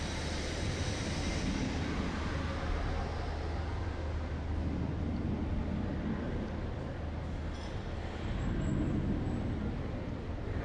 Avenue du Rock’n’Roll, Belval, Esch-sur-Alzette, Luxemburg - shopping center walk
Esch-sur-Alzette, Belval, walking in a shopping center, it has just opened, only a few people are around
(Sony PCM D50, Primo EM172)
Canton Esch-sur-Alzette, Lëtzebuerg